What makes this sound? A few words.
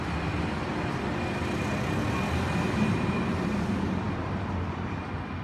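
traffic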